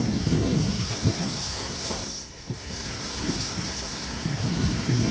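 Wind buffeting the microphone over the steady hiss of a fire hose jet spraying water onto a burning combine harvester.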